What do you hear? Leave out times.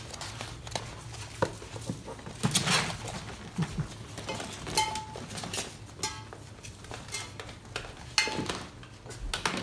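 Five-week-old Labradoodle puppies moving about on a hard floor and a plastic play slide: their paws and claws make an irregular run of light taps, clicks and scrabbles.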